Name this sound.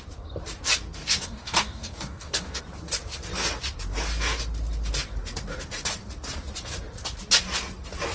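breathing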